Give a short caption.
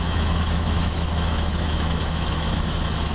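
Scania R500's V8 diesel engine heard from inside the cab, running steadily with the truck loaded with 25 t of gravel.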